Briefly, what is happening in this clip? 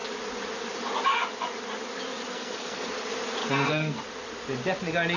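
A large honeybee colony buzzing in a steady drone, the bees disturbed and swarming over their cut-out nest box and comb. A hen clucks in short, frequent calls over it.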